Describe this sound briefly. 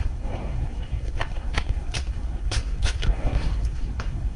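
Perfume atomizer of a Bentley for Men Silverlake bottle spraying onto a paper test strip.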